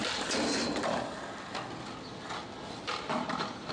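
Skateboard grinding along a concrete curb ledge, a scraping hiss loudest in the first second, then its wheels rolling over asphalt with a few sharp clacks about three seconds in.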